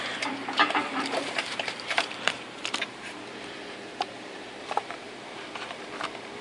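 Handling noise of a plastic charging unit being picked up and turned over: a busy run of clicks, knocks and rustling for about three seconds, then a few scattered clicks.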